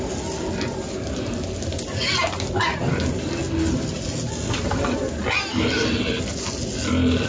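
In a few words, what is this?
pig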